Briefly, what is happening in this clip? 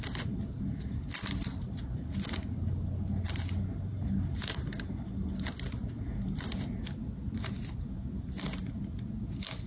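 Weilong v9 Maglev Ball Core 3x3 speedcube being turned by hand, its layers clicking in a quick, irregular string of turns.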